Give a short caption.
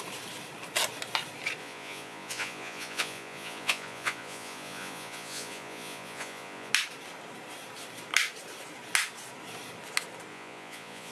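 Plastic clicks and rubbing as a battery is seated in a JioFi JMR540 pocket hotspot and its plastic back cover is pressed and snapped into place.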